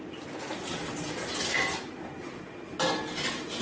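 Dishes being washed by hand in a steel kitchen sink, utensils clinking and clattering against each other and the sink. There is one sharp clink with a brief ring about one and a half seconds in, and a quick run of clatters near the end.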